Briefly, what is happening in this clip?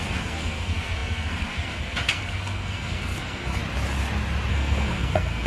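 Metal ladle clinking and scraping against cooking pots.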